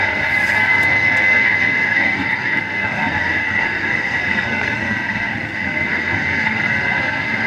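Steady road and tyre noise of a car cruising at expressway speed, with a constant high hum over it.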